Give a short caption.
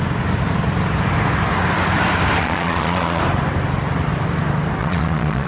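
City street traffic.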